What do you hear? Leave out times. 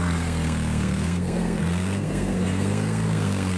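Tractor engine running hard in reverse while pulling on a chain to uproot a walnut tree, its speed sagging and picking back up several times under the load.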